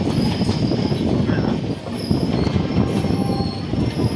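Train wheels rolling slowly on the rails with a steady rumble. Short, high-pitched wheel squeals come and go several times over it.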